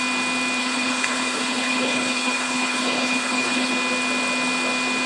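Steady electrical hum with a faint click about a second in.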